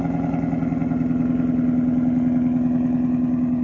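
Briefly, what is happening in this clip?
2018 Ford Mustang GT's 5.0 L V8 idling steadily through catless long-tube headers, an X-pipe and an AWE Touring catback exhaust, with a deep, even exhaust pulse.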